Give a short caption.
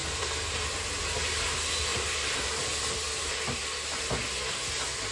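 Chicken pieces sizzling steadily in oil in the inner pot of a Crockpot Express multicooker on its sauté setting, with a few light knocks of a spatula stirring them.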